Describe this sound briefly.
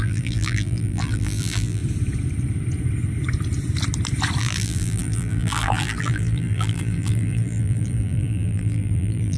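Scattered scrapes, clicks and small water sounds of a net line being handled in shallow water as a climbing fish is worked free of it, over a steady low rumble and a faint steady high whine.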